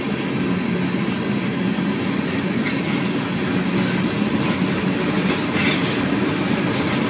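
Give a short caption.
Freight train cars rolling steadily past: a continuous rumble of steel wheels on rail.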